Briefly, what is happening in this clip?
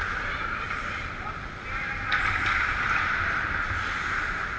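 Ice hockey game sounds in an indoor rink: a steady hiss of play on the ice.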